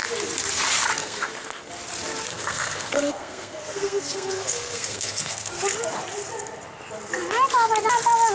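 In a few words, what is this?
leaves rustling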